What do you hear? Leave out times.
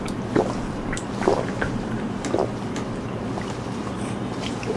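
A person gulping a drink from a can close to the microphone.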